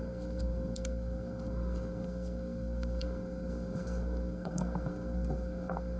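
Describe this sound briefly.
Small plastic clicks and taps from a Transformers Beast Wars Airhammer action figure being handled, its leg joints and hinged feet moved and the figure set down on a table.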